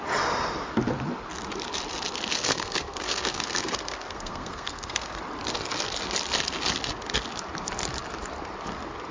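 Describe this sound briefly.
Plastic drink bottle and plastic snack wrapper being handled.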